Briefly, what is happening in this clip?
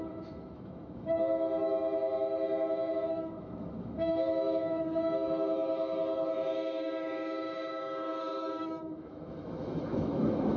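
NJ Transit commuter train sounding its multi-note air horn in long blasts.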